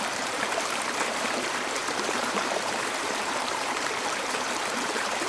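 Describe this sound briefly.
Flowing water rushing steadily, an even, unbroken wash of sound like a stream or river.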